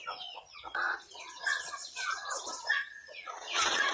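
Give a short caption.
Domestic turkeys giving a quick run of short, chirping clucks.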